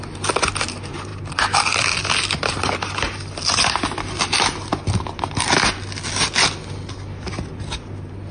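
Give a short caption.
Blister pack being opened by hand.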